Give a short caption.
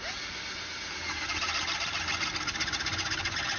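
Corded electric drill boring an axle hole through a plastic milk crate.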